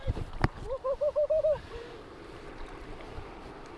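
Two sharp knocks, then a man's excited wavering whoop of about six quick pulses, then a steady wash of lake water at the rocky shoreline as a bass is landed by hand.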